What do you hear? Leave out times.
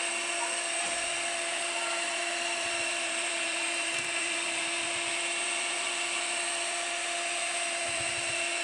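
Electric hand mixer running at a steady speed, a constant motor whine with its beaters churning through pancake batter in a plastic bowl.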